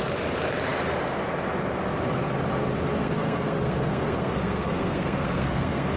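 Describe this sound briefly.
Modified twin-cylinder pulling garden tractor engine idling steadily, over a dense background of arena noise.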